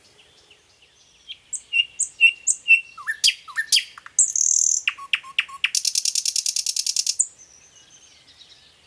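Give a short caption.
Common nightingale singing in three loud phrases separated by short pauses. Each phrase is made of sharp whistled notes and fast runs of repeated notes, and ends in a dense buzzing rattle.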